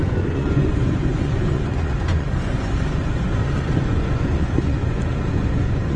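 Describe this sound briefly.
Snowplow vehicle's engine running steadily with a low rumble, with a higher whine that rises and falls in pitch several times.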